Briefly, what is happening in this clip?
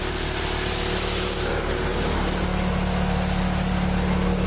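Tractor-driven thresher running steadily while threshing chickpeas: an even engine drone with the machine's noise over it.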